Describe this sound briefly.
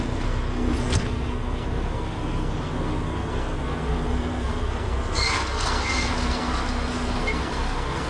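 A heavy diesel engine running steadily with a low rumble and a hum, and a few sharp metallic knocks over it.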